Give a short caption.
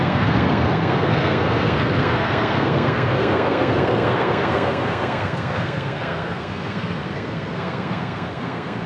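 Jet engine noise from a Boeing 787-8 Dreamliner's Rolls-Royce Trent 1000 engines as the airliner rolls out on the runway just after touchdown.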